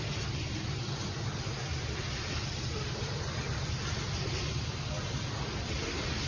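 Covered hopper cars of a freight train rolling past close by: a steady, loud rumble of steel wheels on the rails.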